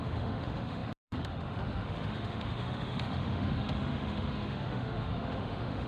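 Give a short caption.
Car driving on a paved road, heard from inside the cabin: a steady rumble of engine and tyre noise.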